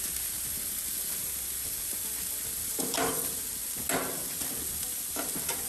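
Jerk chicken sizzling as it cooks, with a few sharp clinks about two and a half and three and a half seconds in.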